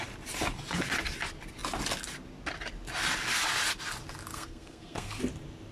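Rustling and scraping of packaging as a reel-to-reel tape reel and its cardboard tape box are handled in a cardboard parcel lined with bubble wrap: several short rustles, then a longer one about three seconds in.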